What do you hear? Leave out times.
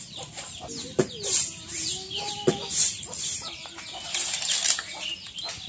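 Chickens clucking.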